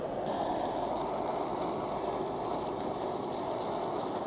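Handheld propane torch flame burning with a steady hiss, held over melted mozzarella to brown it.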